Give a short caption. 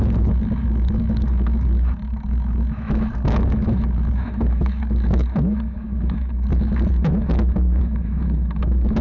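Mountain bike rolling fast over a rough, rocky dirt trail: a continuous heavy rumble of tyres and wind on the mounted camera, with the frame and mount rattling and sharp knocks now and then as the wheels hit stones.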